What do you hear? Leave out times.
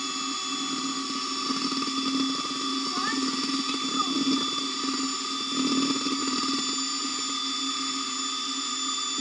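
Handheld electric mixer running at a steady speed, its beaters whipping a thick cream mixture in a bowl.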